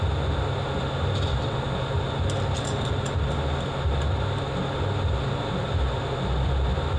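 Steady low droning hum of background machinery, with a few faint light clicks of metal parts being handled about two and a half to three seconds in.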